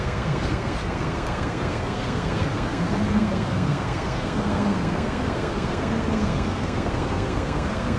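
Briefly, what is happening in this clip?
Steady rushing wind and water noise out on the sea.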